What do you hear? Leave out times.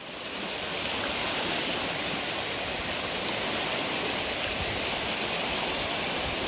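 Swollen brook in flood rushing and churning, a steady, loud rush of water.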